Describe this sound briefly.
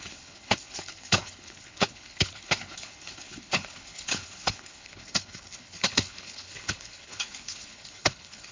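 Rain falling, with large drops landing close by as irregular sharp taps over a crackling hiss.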